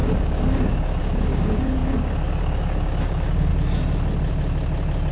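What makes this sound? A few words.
truck engine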